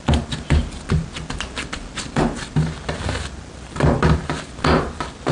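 Light pats and taps of hands pressing soft bread dough flat on a work surface, about eight soft knocks in all, a few of them louder as the dough is lifted, turned over and set back down.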